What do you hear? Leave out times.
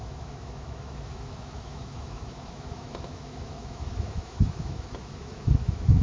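Wind rumbling on the microphone outdoors, steady and low.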